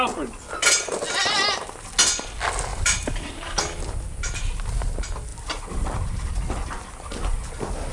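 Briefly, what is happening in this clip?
Several goats bleating again and again, calling one after another, some calls with a wavering pitch.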